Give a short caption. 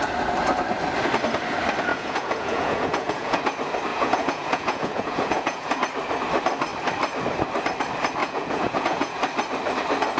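Diesel-hauled passenger train passing close by on the adjacent track: its coaches rumble past with a dense, fast clatter of wheels over the rails.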